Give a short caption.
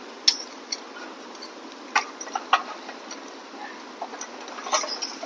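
Sparse light clicks and taps of metal tongs against snail shells and the wire rack of a small tabletop grill as the snails are turned, over near silence.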